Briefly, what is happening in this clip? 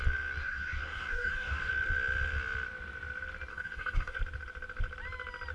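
65cc two-stroke motocross bike engine running at high, steady revs, heard from a camera mounted on the bike, with wind buffeting the microphone.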